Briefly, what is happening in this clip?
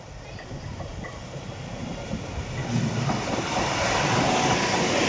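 Two coupled Class 153 diesel railcars passing at close range.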